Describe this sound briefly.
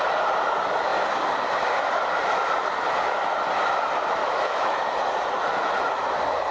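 The three-cylinder steam locomotive 60163 Tornado, an LNER Peppercorn A1 Pacific, is working hard uphill.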